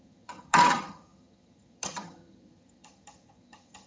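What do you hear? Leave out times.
Oval metal flan mold held in pan tongs clinking and knocking against the gas stove's grate as it is swirled over the flame to caramelize the sugar: a string of sharp metallic clicks.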